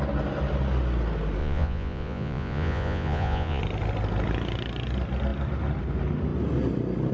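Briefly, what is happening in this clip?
Diesel locomotive engine idling at a standstill, a steady low rumble, with the voices of a crowd of passengers as they push to board the train.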